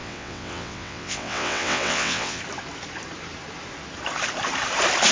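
A brown bear splashing water in a stone trough with its front paws: a bout of splashing about a second in, and a second, louder one near the end.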